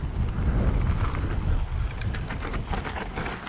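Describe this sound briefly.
Mountain bike riding fast down a dirt trail: wind buffets the camera's microphone in a steady low rumble, with tyre noise and a rapid, irregular clatter of the bike rattling over bumps.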